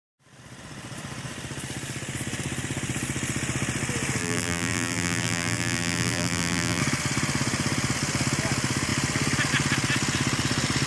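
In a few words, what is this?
motor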